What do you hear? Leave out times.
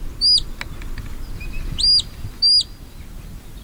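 Shepherd's whistle commands to a working sheepdog: a run of sharp, high whistle notes, each swooping up, holding and dropping off, mostly in quick pairs with a lone note between.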